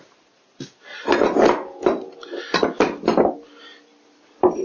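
Heavy metal lathe tool-rest parts being handled and set down on a metal workbench: a run of clanks and knocks, several of them ringing briefly, then a short pause before a few more clanks near the end.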